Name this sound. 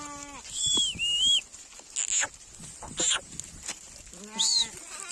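sheep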